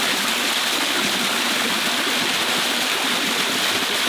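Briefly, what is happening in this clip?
Small waterfall pouring over rocks into a shallow pool, a steady, unbroken rush of water.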